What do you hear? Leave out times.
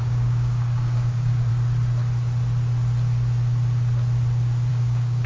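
A steady low hum with a faint hiss over it.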